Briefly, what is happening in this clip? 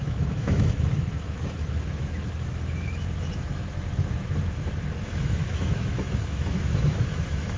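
An old Mahindra 4x4 jeep's engine runs steadily as the jeep drives over a rough dirt track, heard from inside the cab as a continuous low rumble.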